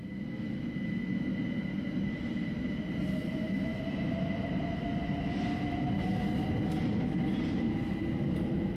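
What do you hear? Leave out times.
Class 378 Electrostar electric multiple unit pulling away, heard from inside the carriage.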